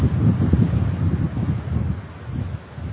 windy-mountain-plains by dwightsabeast (improved)
Edit of "windy mountain plains" by DwightSaBeast. Interference has been removed, as well as various noises caused by the author to create as smooth a resource as possible.
wind, mountain-wind